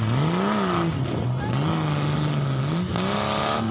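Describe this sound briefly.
Off-road buggy engine revving hard and easing off over and over as it is driven across a dirt course.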